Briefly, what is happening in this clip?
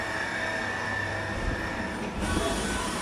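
Hyundai Wia HD2200Y CNC turning centre running through a dry cycle: a steady mechanical hum with a high whine, growing slightly louder.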